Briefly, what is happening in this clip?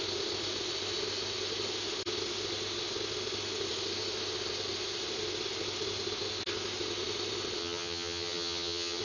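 Sandblast gun in a blast cabinet hissing steadily as compressed air and abrasive stream onto the painted metal housing of a coffee grinder, stripping it to bare metal, over a steady low hum.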